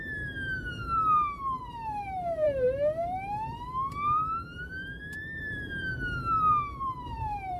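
Emergency-vehicle siren on slow wail, its pitch rising and falling about every five and a half seconds, heard from inside the car's cabin over road rumble.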